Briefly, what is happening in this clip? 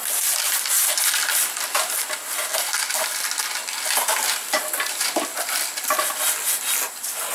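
Cabbage palm being stripped by hand to reach the heart: the fibrous outer layers crack, snap and tear in an irregular run of crisp cracks and crackles.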